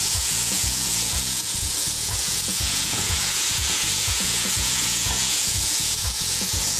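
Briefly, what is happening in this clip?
Diced vegetables sizzling in olive oil in a large stainless-steel pot, stirred continually with a wooden spoon that knocks and scrapes against the pot many times over. The vegetables are being sautéed until soft and glazed.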